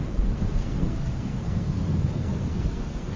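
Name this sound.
thunderstorm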